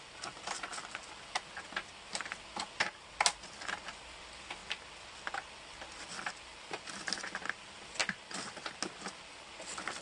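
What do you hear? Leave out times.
Small, thin wooden jigsaw pieces clicking and clattering against each other as hands sort and pick through a loose pile, in irregular flurries of light taps with an occasional sharper click.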